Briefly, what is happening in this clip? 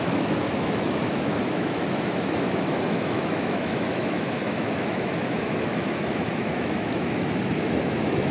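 Ocean surf breaking and washing onto a sandy beach: a steady rush of waves that swells and eases a little.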